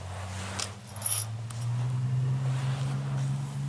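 A steady low hum with a few sharp metallic clicks and a short clatter, the loudest about a second in.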